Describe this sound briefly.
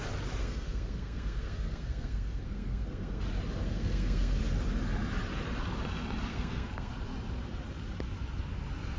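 Street traffic on a wet road: steady low rumble, with two cars hissing past.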